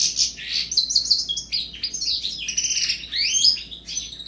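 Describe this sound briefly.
Caged European goldfinches and canaries singing together: fast, twittering phrases of trills and quick rising and falling notes, broken by short pauses.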